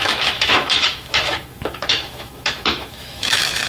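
Tarot cards being shuffled by hand: a quick run of card flicks and snaps, then a few separate sharper clicks.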